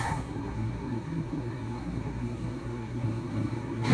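A brief high, meow-like whine in the first half-second, then a steady low hum for the rest.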